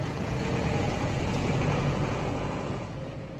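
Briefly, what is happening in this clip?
Street noise with a motor vehicle passing.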